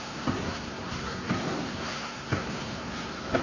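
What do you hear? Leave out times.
Automatic welded wire mesh welding machine running: a steady, regular clatter of its welding and feeding strokes over a continuous hiss.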